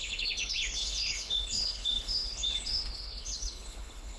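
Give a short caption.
Birds chirping and trilling in quick high-pitched bursts that come and go.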